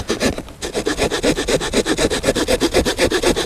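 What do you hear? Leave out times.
The small saw blade of a Boker Plus Tech Tool 7 folding multitool sawing back and forth through a soft poplar stick in quick, even strokes.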